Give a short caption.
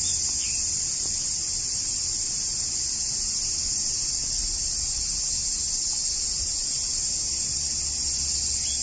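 A crow cawing in a quick run of about nine caws.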